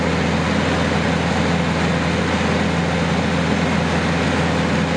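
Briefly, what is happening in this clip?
CAP 10 aerobatic plane's Lycoming four-cylinder engine and propeller running steadily at power.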